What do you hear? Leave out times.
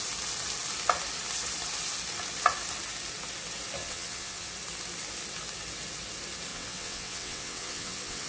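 Raw chicken pieces frying in hot oil in a pan.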